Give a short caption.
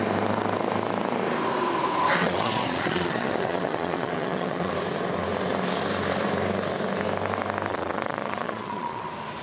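Scania V8 480 truck driving up and past.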